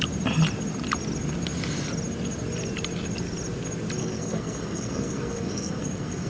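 Close-up eating sounds: a metal spoon clicking and scraping against a plastic bowl of kapurung, a soft sago soup, with quiet mouth and chewing noises. The sharpest click comes about half a second in. An insect chirps faintly and steadily, about twice a second, in the background.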